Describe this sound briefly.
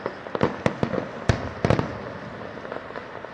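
Fireworks display: a continual run of bangs and crackling bursts.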